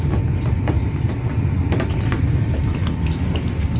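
A Turkish Van cat grooming: small, wet licking clicks, scattered and irregular, over a steady low hum.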